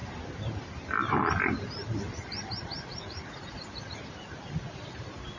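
A brief buffalo grunt about a second in, then a bird chirping in a quick run of short rising notes, about four a second, over a quiet farmyard background.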